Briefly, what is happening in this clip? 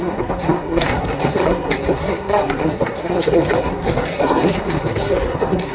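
Flat metal spatula spreading and scraping fresh whipped-cream frosting over a layered cake and in the bowl: soft, irregular scraping and light tapping.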